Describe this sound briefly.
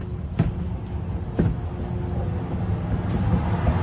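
A passing road vehicle.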